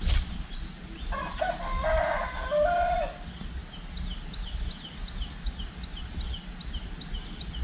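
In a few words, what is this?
rooster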